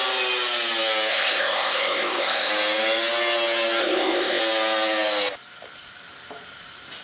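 Power saw cutting through a granite slab, its motor whine wavering a little in pitch as the blade bites. The sound cuts off abruptly about five and a half seconds in, leaving only a few faint ticks.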